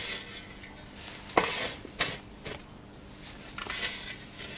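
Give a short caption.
Metal shovel scooping soil and tipping it into a small hole in a lawn: several short scrapes and rustles of falling soil.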